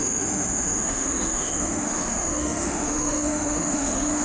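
Crickets trilling in one unbroken, high-pitched drone, with a faint low steady hum beneath.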